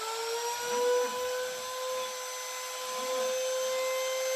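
CNC router spindle running at speed with a steady high whine and several overtones, its pitch settling in the first moment after spin-up.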